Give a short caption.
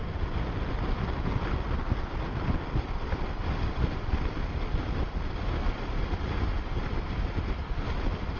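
Steady wind rush on the microphone mixed with the running of a BMW R1150RT's boxer-twin engine and tyre noise, cruising at about 100 km/h.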